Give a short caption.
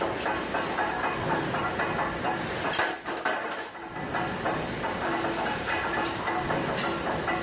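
Factory machinery running loudly: a steady hissing clatter with irregular knocks as metal stock is worked.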